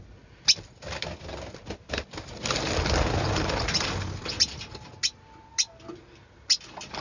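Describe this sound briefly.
A mixed aviary flock of finches and waxbills giving short high chirps and squeaks.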